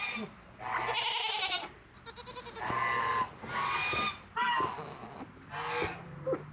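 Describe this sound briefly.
Several goats bleating over and over, about eight or nine separate wavering calls.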